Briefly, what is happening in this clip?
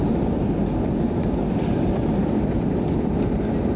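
Steady, loud rumble inside the cabin of an Airbus A320-family airliner during its landing rollout: engine and runway noise as it decelerates with its ground spoilers raised.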